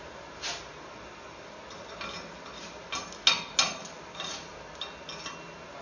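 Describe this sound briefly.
Chipping hammer knocking slag off a freshly laid stick-weld bead on steel plate: about ten sharp metallic taps, irregularly spaced.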